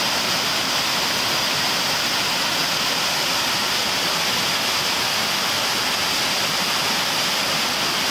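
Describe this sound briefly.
Rushing whitewater at Huka Falls on the Waikato River: a loud, steady roar of churning water.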